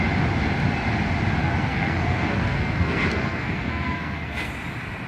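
Train going past: a steady rumble with a faint thin high whine, slowly fading over the last couple of seconds.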